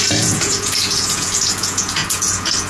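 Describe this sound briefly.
Ginger-garlic paste sizzling and spluttering in hot oil with mustard seeds and whole spices in a steel pan: a steady hiss with many small crackling pops.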